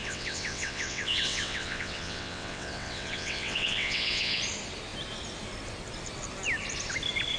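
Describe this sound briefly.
Several songbirds singing and chirping, with quick trills and short whistled notes, over a steady soft background hiss.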